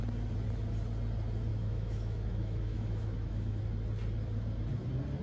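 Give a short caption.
Scania K230UB city bus's diesel engine heard from inside the passenger cabin, running with a steady low hum.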